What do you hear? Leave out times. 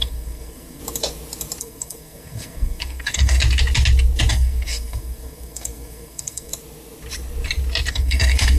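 Typing on a computer keyboard, in three short runs of keystrokes with pauses between, as short names are keyed in.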